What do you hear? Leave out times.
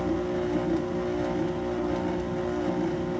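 A few light clicks.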